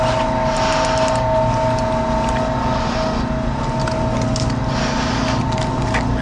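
Steady machine hum with two high steady tones over it, and a hiss that swells and fades about every two seconds.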